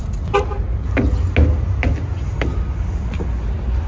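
Footsteps of canvas shoes on asphalt, about two steps a second, over a steady low rumble. A brief pitched toot comes about half a second in.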